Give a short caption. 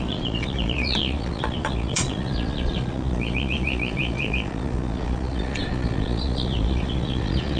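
Small songbirds chirping in quick repeated runs of short notes, over a low steady hum.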